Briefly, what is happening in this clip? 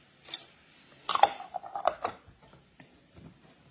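Tabletop handling: a few sharp clicks and taps.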